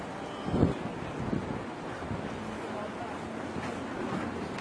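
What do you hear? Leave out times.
Wind buffeting the camera microphone over steady city street noise of traffic.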